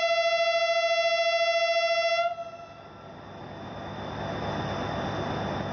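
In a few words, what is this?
diesel locomotive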